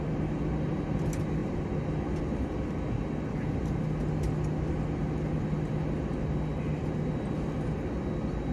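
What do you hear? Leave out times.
Delta Airbus A321 rolling on the ground after landing: a steady low rumble of the idling engines and rolling wheels, with a steady hum that fades and returns.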